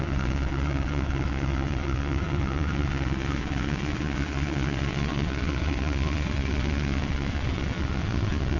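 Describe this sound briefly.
Diesel engine of a GE CC204 diesel-electric locomotive running as it hauls a passenger train slowly out of the station, a steady low rumble that grows louder as the locomotive draws level.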